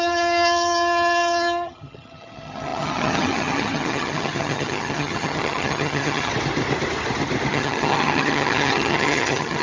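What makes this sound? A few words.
train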